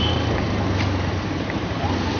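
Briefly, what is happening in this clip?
A road vehicle's engine running steadily with road noise.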